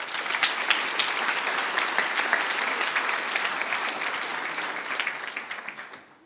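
Audience applauding: a dense patter of many hands clapping that starts right away, holds steady for about six seconds and dies away near the end.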